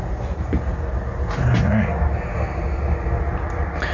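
A steady low rumble with a few faint light clicks, and a man saying "right" about two seconds in.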